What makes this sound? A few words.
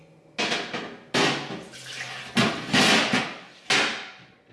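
water tap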